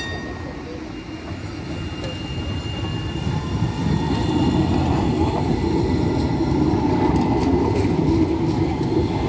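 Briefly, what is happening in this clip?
Low-floor RET trams, Alstom Citadis, running past on street track.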